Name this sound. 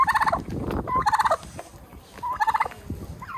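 turkey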